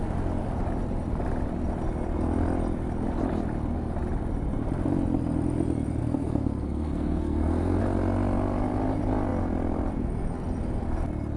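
Hero Impulse motorcycle's swapped-in Karizma 223 cc single-cylinder engine running under way, its note rising and falling with the throttle. Near the end it eases off and drops toward idle as the bike slows.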